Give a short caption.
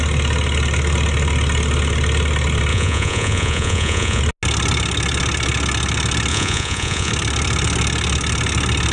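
Massey-Harris 44 tractor engine running steadily while driving a flat belt to a belt-driven fan, with the engine's low hum under a rushing noise from the fan and belt.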